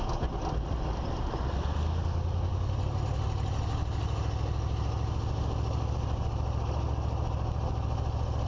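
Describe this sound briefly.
Low, steady rumble of a GMC Suburban driving on a dirt road while towing a loaded trailer, heard through a camera stuck to its back window.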